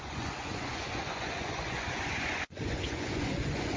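Surf washing in on a beach under strong wind buffeting the microphone. The sound cuts out for an instant about two and a half seconds in, then the wind rumble carries on.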